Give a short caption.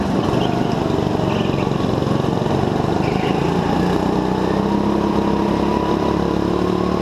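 Go-kart engine heard from on board, revving up and down as the kart drives through corners, with brief tyre squeals.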